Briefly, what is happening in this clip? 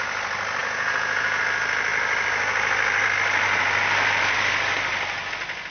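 Land Rover Defender's engine running as it drives through deep flowing water on a flooded lane, with the rush and splash of water around the wheels.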